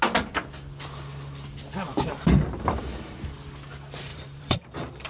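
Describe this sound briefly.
A sledgehammer smashing particleboard and an old wooden cabinet in a metal-sided trailer.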